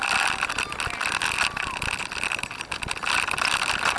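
Cyclocross bike rolling fast over bumpy grass: a constant clatter and rattle of the bike and its mounted camera, with tyre and chain noise and wind on the microphone.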